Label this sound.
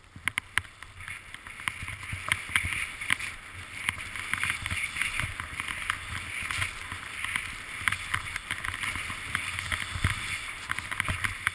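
skis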